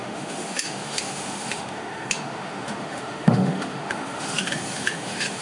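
A toothed scaler scraping the large scales off a whole blue fish on a board in a steel sink: sharp clicks and knocks as the tool catches the scales. There is a heavier thump nearly three and a half seconds in, then quicker clicks, about three a second, near the end.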